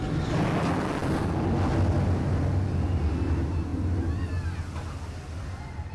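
SheiKra steel dive coaster train rushing past overhead with a deep rumble. It swells within the first second and fades away over the last couple of seconds.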